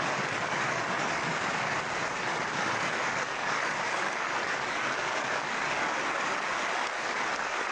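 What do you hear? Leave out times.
Large opera-house audience applauding: dense, unbroken clapping at a steady level.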